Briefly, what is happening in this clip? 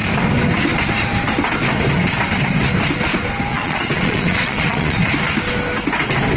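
Diesel-hauled passenger train with stainless-steel coaches passing close by: a steady rumble and rattle of wheels on the rails.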